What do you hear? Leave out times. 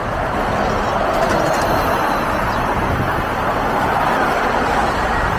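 Steady city street traffic noise: a continuous rumble and hiss of passing vehicles and road noise, heard from a moving bicycle.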